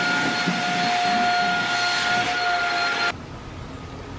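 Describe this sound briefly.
A Shark vacuum cleaner running with a steady high whine over a hiss as it sucks up fine dust.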